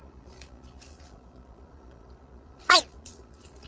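Small Maltese dog nosing and pawing at the edge of a door to push it open: faint scratching and rustling. One short squeak falls sharply in pitch about three seconds in.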